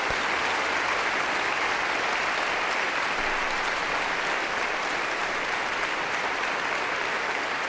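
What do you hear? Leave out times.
Applause.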